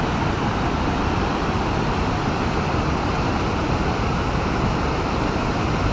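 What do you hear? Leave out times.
Waterfall: a wide cascade of river water pouring over the tiers of a stepped check dam onto rocks, a steady loud rushing that does not change.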